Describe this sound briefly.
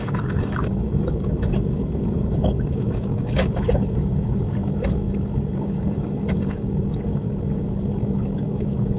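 Scattered light clinks and taps of a ladle and canning funnel against glass mason jars as hot brine is ladled in, over a steady low hum.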